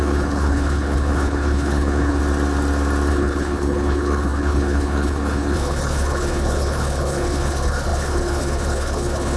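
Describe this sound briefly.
Small waves washing over a stony shoreline.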